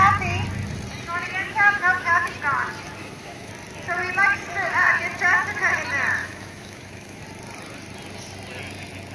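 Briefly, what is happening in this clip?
Indistinct voices in several short bursts, with no words that can be made out.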